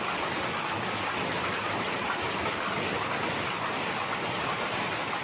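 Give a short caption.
Many power looms running at once: a loud, dense, steady mechanical clatter of the looms weaving.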